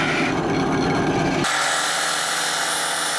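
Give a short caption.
A handheld power tool running steadily under load on a workpiece.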